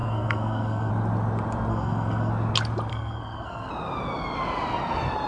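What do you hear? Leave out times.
Steel Seal head gasket sealer being poured from its bottle into the radiator filler neck: liquid gurgling and dripping.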